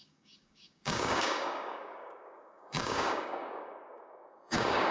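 Three shots from a 2-inch snub-nose .38 Special revolver firing slow 158 grain lead round-nose hand loads, a little under two seconds apart, each with a long echo fading away. A few faint clicks come just before the first shot.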